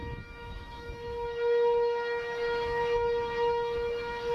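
Outdoor tornado warning siren sounding one steady tone, swelling louder about one and a half seconds in, with wind rumbling on the microphone.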